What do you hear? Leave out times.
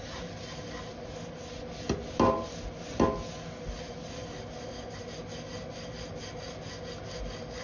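Paper towel rubbing and scrubbing over the soot-blackened base of a frying pan coated in a baking-soda and vinegar paste.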